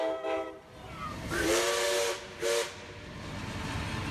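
A passing diesel freight locomotive's horn sounds two blasts, then a steam locomotive's chime whistle answers with one long and one short blast, its pitch swooping up at the start and a hiss of steam with it. A low rumble of the passing train runs underneath.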